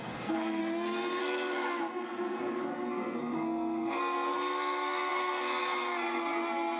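Steam locomotive chime whistle sounding one long blast, a chord of several notes held steady, after a short rush of noise at the start; the chord shifts slightly about two and a half and again about four seconds in.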